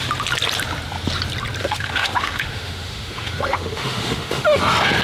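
Shallow water splashing and trickling in irregular bursts as hands move in it around a carp retainer sling, with a busier spell of splashing near the end.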